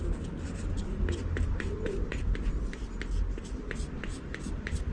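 Small, irregular clicks and light scrapes of a plastic Loctite bottle's nozzle and a steel chain sprocket being handled as Loctite is dabbed around the inside of the sprocket's bore, over a low steady hum.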